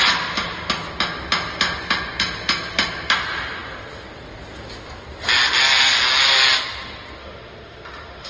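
Hammer blows driving ceiling nails into a concrete ceiling: a run of sharp, even strikes, about three a second, that stop about three and a half seconds in. About five and a half seconds in, a cordless drill runs for about a second.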